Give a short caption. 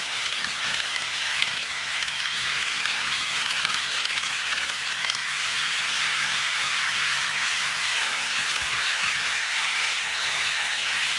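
HO scale model trains rolling along sectional track: a steady hissing clatter of small metal wheels on the rails.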